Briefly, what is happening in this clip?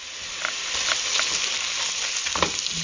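Diced carrots, celery and onion sizzling in olive oil in a pot while a spatula stirs and scrapes them.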